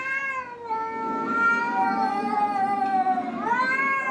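Domestic cats caterwauling at each other face to face in a standoff. Long, drawn-out, wavering yowls follow one another, with a new cry rising near the end.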